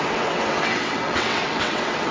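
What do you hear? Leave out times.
Machinery of an automated LPG cylinder welding line running: a steady factory hum with a few fixed whining tones and a handful of short bursts of noise.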